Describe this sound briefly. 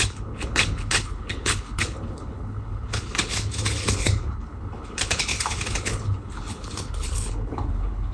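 Red onion being sliced in the hand with a kitchen knife: quick runs of crisp clicks and crunches as the blade cuts through the layers, with short pauses between the runs.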